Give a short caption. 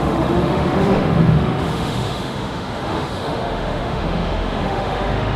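Škoda 706 RTO vintage bus's straight-six diesel engine running as the bus drives past.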